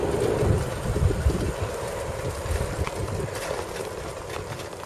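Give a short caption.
Wind buffeting the microphone on a fast bicycle descent, over the whir and rattle of the bike rolling on asphalt.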